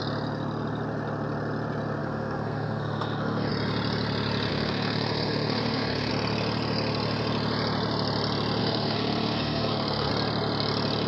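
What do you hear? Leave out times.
Massey Ferguson 1035 DI tractor's three-cylinder diesel engine running steadily as it pulls a field implement across tilled soil.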